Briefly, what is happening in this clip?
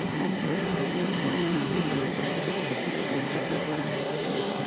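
F/A-18E/F Super Hornets' twin General Electric F414 turbofans running at taxi power as the jets roll past: a steady high-pitched whine over a rushing roar, wavering slightly in pitch as each jet passes.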